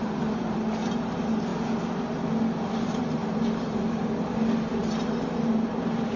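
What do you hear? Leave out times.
Charcoal briquette production line running: a steady machinery hum from the electric-driven extruder and conveyor, with occasional short light clicks.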